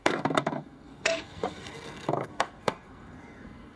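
A golf ball knocking and clattering through wooden crazy-golf obstacles: a quick run of clicks, then several single sharp knocks about a second apart or less.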